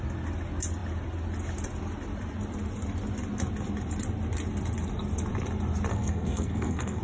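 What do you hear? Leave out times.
Rain pattering and dripping on a balcony: many small, irregular taps of falling drops, over a steady low hum, with a couple of sharper ticks.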